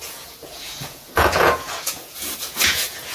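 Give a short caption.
Kitchen knife cutting an onion on a wooden cutting board.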